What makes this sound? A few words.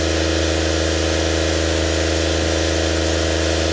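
sawmill engine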